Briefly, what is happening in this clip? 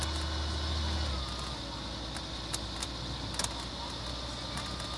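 Volvo D10A-245 diesel engine of a Volvo Olympian double-decker bus pulling under load, with a whine that rises in pitch as the bus gathers speed.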